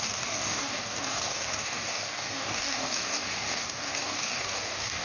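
Tubewell water gushing steadily from the outlet pipe into a small bathing tank.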